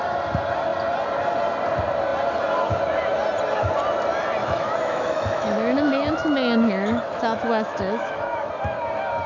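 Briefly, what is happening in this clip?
Basketball dribbled on a hardwood court, with repeated sharp bounces over the steady hum of a large arena crowd.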